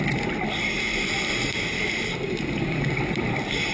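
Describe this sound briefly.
Muffled underwater ambience heard from inside a camera housing: a steady low rush of water, with a few faint clicks and a soft pulsing hiss higher up.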